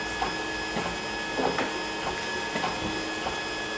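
Desktop FDM 3D printer running at a print, heard faintly: a steady hum and whine from its motors and print-head cooling fan, with light irregular ticks about twice a second as the head moves.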